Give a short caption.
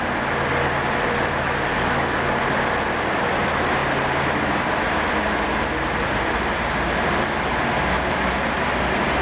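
Class 197 diesel multiple unit pulling slowly into a platform, its diesel engines giving a steady low drone.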